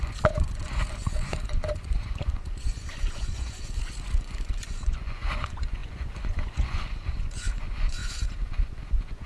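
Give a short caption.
Shimano FX spinning reel being cranked steadily to wind in line, a continuous pulsing whir and clicking of its gears, with a faint steady high whine, over a low rumble.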